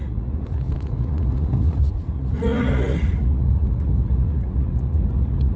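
Steady low road and engine rumble heard from inside a moving car's cabin. About two and a half seconds in, a single short held vocal sound of under a second rises above it.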